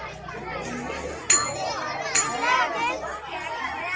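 A crowd of children shouting and chattering, with many voices overlapping and two sudden sharp sounds about a second and a half and two and a half seconds in.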